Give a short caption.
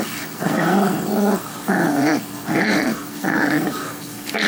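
Five-week-old poodle–sheepdog mix puppy growling in play as it wrestles and mouths a hand: a string of about seven short, small growls with brief pauses between them.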